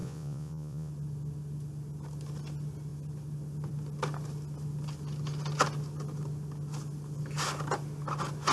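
A plastic VHS tape case being handled and opened, with the cassette drawn out: scattered clicks and scrapes, with a cluster of clicks near the end, over a steady low hum.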